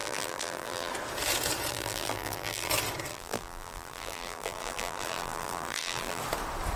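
Knife cutting raw bison meat on a wooden cutting board, with scattered light taps and two sharp knocks of the blade against the board, the second the loudest.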